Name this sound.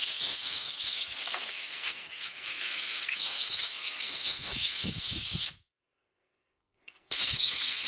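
compressed air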